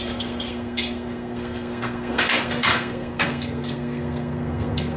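Light metallic clinks and scrapes of a copper standing-seam roof panel being handled into place and its stainless steel clips being fitted, with a louder clatter of metal about two and a half seconds in. A steady low hum runs underneath, and a deeper hum joins about three and a half seconds in.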